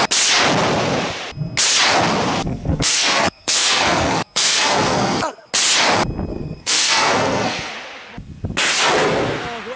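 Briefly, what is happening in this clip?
A towed multiple rocket launcher firing rockets one after another.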